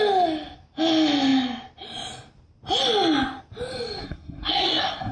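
A child's voice making a run of about six short, breathy cries, each under a second and falling in pitch.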